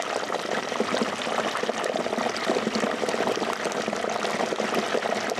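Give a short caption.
Potatoes deep-frying in a pot of hot peanut oil: a steady, dense crackling sizzle of bubbling oil as the freshly added potatoes give off their moisture.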